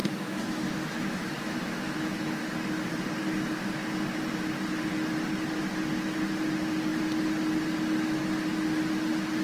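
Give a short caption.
Cabin noise inside a Boeing 747-400 taxiing: the engines' steady hum at low thrust mixed with the hiss of the cabin air.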